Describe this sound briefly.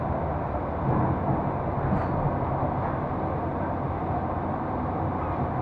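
Suburban electric train running at speed, heard from inside the carriage: a steady noise of wheels on rails, broken by a few sharp knocks.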